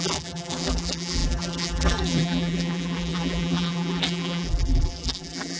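Boat motor humming steadily, with a few sharp clicks over it; the hum stops about four and a half seconds in.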